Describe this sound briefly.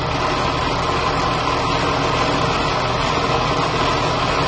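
Drill press running with a four-flute end mill cutting a groove in a metal block, the work fed slowly by hand: a steady machine hum with a fine rapid rasp of the cutter.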